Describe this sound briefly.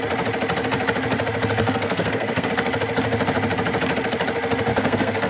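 Bernina 790 sewing and embroidery machine stitching out an embroidery design, its motor running with a faint, steady hum.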